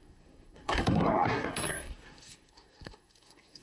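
A sharp metallic clank with a short ringing rattle about a second in: a steel tool striking the Caterpillar D315 diesel engine's housing as the fuel filter housing drain is worked loose. A single faint click follows near the end.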